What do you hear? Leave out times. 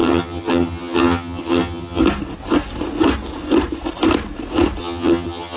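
Close-up chewing of a mouthful of shaved and crushed ice.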